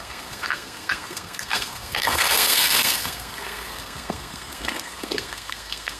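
Plastic rainwater downpipe being worked loose and pulled apart at its base, clogged solid: a few clicks and knocks, then about a second of louder rushing noise about two seconds in, then scattered small knocks.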